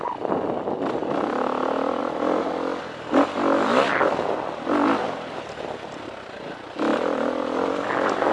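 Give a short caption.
KTM 350 EXC dirt bike's single-cylinder four-stroke engine running at changing throttle along a rough trail, with knocks and clatter from the bike over bumps.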